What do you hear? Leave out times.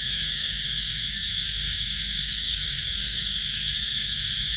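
Steady insect chorus, an even high-pitched drone that does not change.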